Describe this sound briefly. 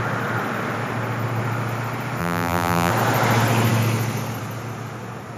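Road traffic with a steady low engine hum.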